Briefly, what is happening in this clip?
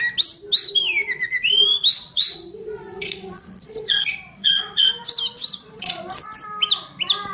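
Hill blue flycatcher (tledekan gunung) singing a fast, varied string of high whistled notes, slurred up- and down-glides and short trills, with brief gaps between phrases.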